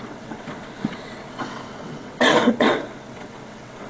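A person coughing twice in quick succession about two and a half seconds in, over a steady background noise.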